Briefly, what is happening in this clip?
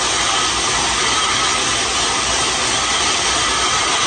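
Steady whirring hiss of a Cervelo road bike's tyres spinning on InsideRide indoor rollers under continuous pedalling.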